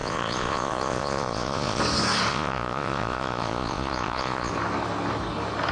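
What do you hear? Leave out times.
Outdoor ambience.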